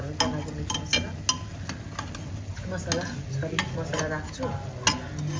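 A metal spatula stirring and scraping meat frying in a pressure cooker pot: repeated sharp clinks of metal on metal over a light sizzle and a steady low hum.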